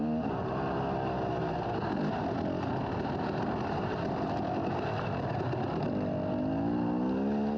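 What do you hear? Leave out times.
Dirt bike engine under way, revving up and dropping back several times as the throttle is worked.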